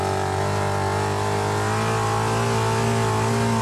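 Suzuki GSF400 motorcycle inline-four engine, swapped into a Kawasaki Mule side-by-side, running under way at a fairly steady pitch, heard from inside the cab.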